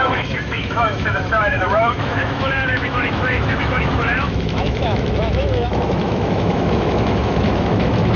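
Voices calling out over truck engines and rushing noise. About five seconds in, a steady, dense rush of blown wind and spray takes over, like heavy rain, as the truck rigs blast ice and debris across the road.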